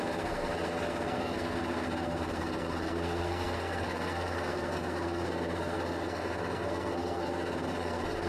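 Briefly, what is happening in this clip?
A small engine running steadily, its pitch shifting only a little, over road and wind noise.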